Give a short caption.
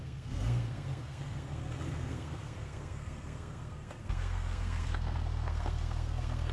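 A 1999 Jeep Cherokee's replacement 4.0-litre inline-six engine running as the Jeep pulls away and drives off.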